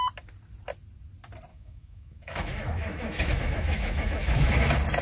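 Chevrolet Express's 6.5-litre turbodiesel V8 being started once the glow plugs' wait-to-start period is over. A steady chime tone stops just after the start and a few faint clicks follow. About two and a half seconds in the engine turns over, catches and settles into a diesel idle.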